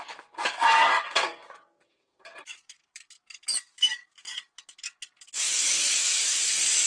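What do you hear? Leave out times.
Angle grinder cutting into the steel lid of an oil barrel.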